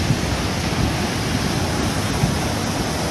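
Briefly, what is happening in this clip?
Flash-flood water rushing and churning over rocks in a fast, swollen torrent: a steady, loud rush.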